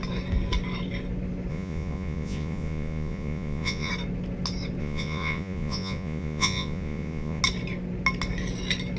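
Metal spoon clinking and scraping against a ceramic bowl while eating, in irregular sharp clinks, over a steady low hum.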